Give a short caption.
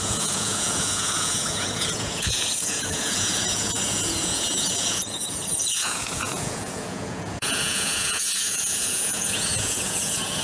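Surgical suction tip drawing air, blood and saliva from the mouth after the ridge has been sutured: a steady high hiss with squealing.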